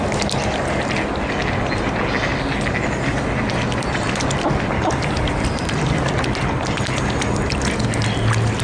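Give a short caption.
Mallard ducks quacking close by, with small splashes and clicks of the birds feeding at the water's edge, over a low steady hum.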